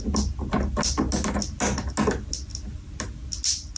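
Irregular crackling and sharp clicks from a loose live wire making and breaking contact in a junction box: the 'grésillement' of a bad electrical connection arcing, which can trip the RCD or start a fire.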